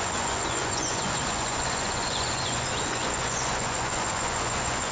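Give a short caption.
Steady high-pitched trill of insects.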